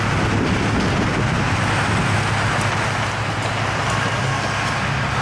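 Steady downtown street ambience: traffic running with wind noise on the microphone, under a constant low hum.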